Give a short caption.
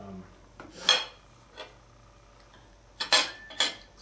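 Metal knife and fork clinking and scraping on a dinner plate as food is cut.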